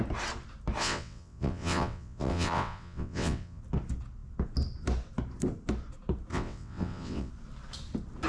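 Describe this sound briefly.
Paint protection film being worked onto a truck fender: a run of short, irregular swishes and light knocks as the film is squeegeed and pressed down.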